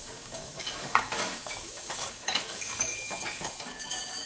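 Kitchen clatter: dishes and cutlery clinking and knocking, with a few short high tones near the end, cutting off suddenly.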